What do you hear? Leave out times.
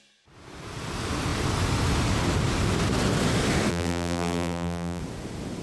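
Ocean surf: waves washing in as a steady rushing noise.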